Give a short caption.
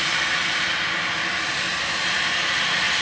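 Airbus H145 helicopter's turbine engines and rotor running up on the ground.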